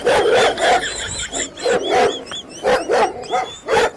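Dog barking in a quick run of loud barks, with high rising-and-falling squeaks over them. It cuts off abruptly near the end.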